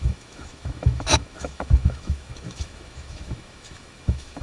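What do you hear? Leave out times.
Footsteps of a player walking on artificial turf, heard as irregular low thumps through a body-mounted camera, with gear jostling.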